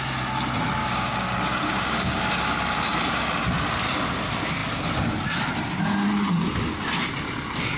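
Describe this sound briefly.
New Holland TD95 tractor engine running steadily while it pulls a working CLAAS Quadrant 2200 large square baler through windrowed grass, with the baler's mechanical clatter on top.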